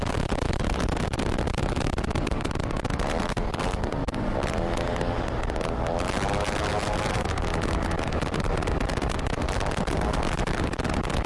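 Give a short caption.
Steady rush of wind buffeting the microphone with the Kymco KRV 180 scooter running underneath, as heard while riding at speed.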